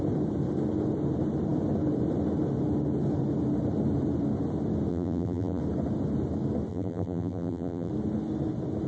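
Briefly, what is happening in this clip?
Steady drone of a car driving along at an even speed, with engine hum and tyre and road rumble heard from inside the cabin.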